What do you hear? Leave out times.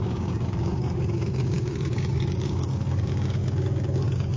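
Drag cars at a street race: loud engines held at the line.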